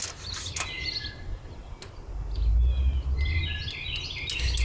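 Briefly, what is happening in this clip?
Small birds chirping in the background.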